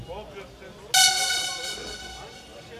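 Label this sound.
horn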